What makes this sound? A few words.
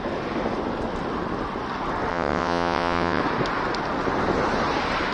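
wind noise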